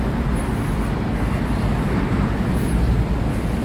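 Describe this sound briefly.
Steady low rumble of urban background noise.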